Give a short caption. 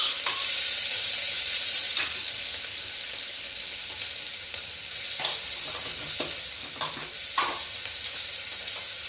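Chopped onions sizzling in hot oil in an open pressure cooker, stirred with a spatula that scrapes and clicks against the pot.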